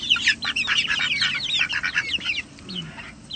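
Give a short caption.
A flock of young chickens peeping and chirping rapidly in short, high, hooked notes.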